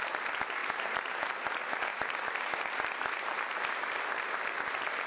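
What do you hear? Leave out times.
A large audience applauding loudly and steadily.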